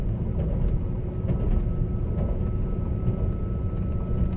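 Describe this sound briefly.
Class 197 diesel multiple unit under way: its underfloor diesel engine drones at steady revs over the rumble of wheels on rail, heard from inside the carriage.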